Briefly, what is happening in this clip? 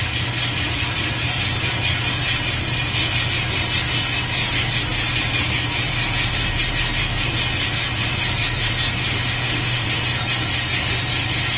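Coffee beans tumbling in a hand-cranked stainless-steel drum roaster turned steadily over a gas flame: a constant fine rattle with a steady low hum beneath.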